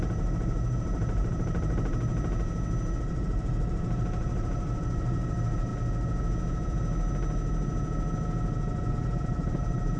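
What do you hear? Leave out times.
Helicopter in flight: the steady beat of the rotor over engine noise, with a constant high turbine whine.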